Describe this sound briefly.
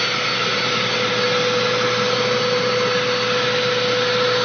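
Homemade blower made from a vacuum cleaner motor and fan, running loud and steady at full power with no diode to cut its voltage: a high whine over a rush of air.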